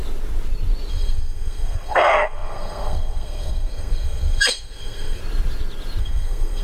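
A roe deer giving one short, harsh alarm bark about two seconds in, over a steady wind rumble on the microphone. A quick, sharp chirp follows a little later.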